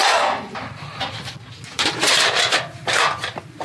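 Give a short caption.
Hatchet chopping and splitting firewood into kindling: repeated sharp knocks and cracking wood, with split pieces clattering down. Later, the metal parts of a folding steel fire stand clatter and scrape on gravel as it is set up.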